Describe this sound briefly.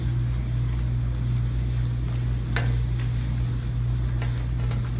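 Homemade glue slime being kneaded and stretched by hand, giving off scattered small, irregular clicks and pops, over a steady low hum.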